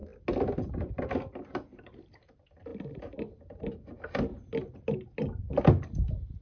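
Filled plastic water tank of a HuPro PRO-773 humidifier being lowered and seated into its base: an irregular run of knocks, scrapes and plastic rubbing on plastic.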